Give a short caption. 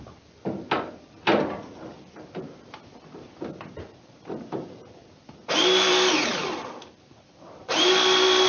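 Battery-powered pipe press tool running a press cycle on a pipe fitting.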